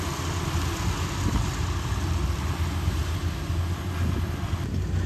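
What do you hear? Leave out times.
Kubota ProDex rice combine harvester's diesel engine running steadily as the machine cuts rice, with a constant low hum.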